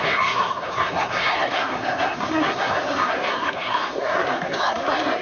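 Many voices shouting and talking over one another at once in a tightly packed crowd of protesters and riot police.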